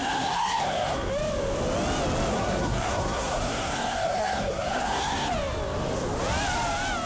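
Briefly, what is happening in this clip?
Armattan F1-5 racing quadcopter's Emax 2205 2300 KV brushless motors and propellers whining under hard flying. The pitch swoops up and down continually with the throttle.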